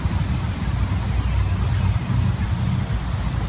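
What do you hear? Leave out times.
A steady low mechanical hum, with faint short bird chirps above it.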